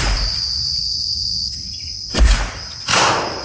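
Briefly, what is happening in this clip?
About a dozen .22 rimfire rifle shots, heard from beside the target downrange. There is a single crack.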